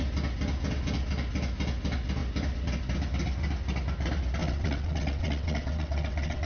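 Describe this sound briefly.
Air-cooled V-twin engine of a 2006 Iron Horse chopper running after a cold start, with a steady lumpy idle.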